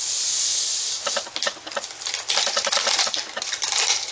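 A soft hiss for about a second, then a run of light, irregular crackles and clicks from a thin plastic water bottle and its screw cap being handled and twisted.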